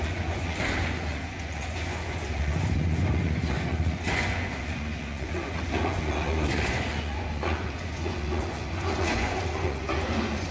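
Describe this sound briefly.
Diesel engines of tracked demolition excavators running steadily, with repeated knocks and clatter of concrete rubble being broken and falling.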